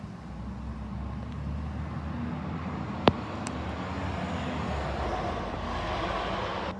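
Garbage truck's diesel engine running down the street, a low rumble that grows louder as it comes nearer. A single sharp knock sounds about three seconds in, and the noise drops off suddenly near the end.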